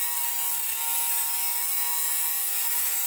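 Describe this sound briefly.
Torras USB-rechargeable lint remover (fabric shaver) running steadily over a wool coat: its small motor hums at an even pitch with a high hiss as the spinning blades shave the bobbles off the fabric.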